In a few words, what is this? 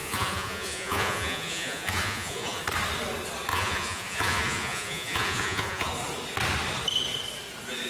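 basketball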